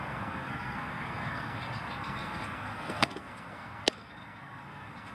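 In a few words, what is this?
softball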